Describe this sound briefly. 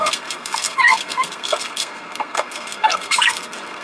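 Paper and craft foam being handled: steady rustling and crinkling with small clicks, broken by a few short, high squeaks that slide down in pitch, as paper pieces are worked into a foam helmet.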